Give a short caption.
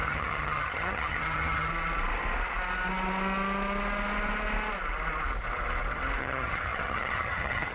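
Racing kart's two-stroke engine heard onboard at full throttle.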